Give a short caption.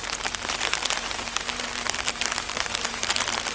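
Steady rain pattering on hard surfaces, a dense hiss full of fine drop ticks. A faint low hum comes and goes underneath.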